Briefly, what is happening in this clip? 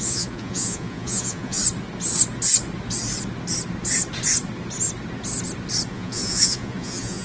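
Baby woodpecker giving short, high-pitched squeaky calls, begging to be fed.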